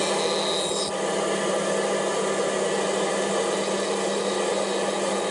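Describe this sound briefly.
Bandsaw running with a steady hum, its blade cutting a curved paddle outline through an 8 mm blank laminated from ten layers of veneer.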